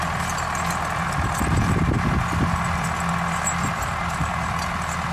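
1971 David Brown 990 tractor running steadily while it works a Woods bush hog rotary cutter across a field, with a few irregular low knocks around two seconds in.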